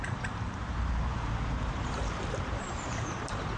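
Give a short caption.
River water rushing steadily, the river running high after a week of rain, with a low rumble and a few sharp clicks.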